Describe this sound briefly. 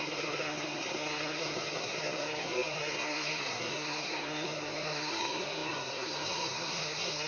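Airbus A320 jet engines running at taxi power, a steady rushing noise with a high whine, mixed with the spray of fire-truck water cannons.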